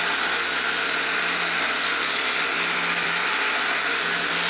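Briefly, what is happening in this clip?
A jigsaw mounted under a wooden table runs and cuts a circle in plywood.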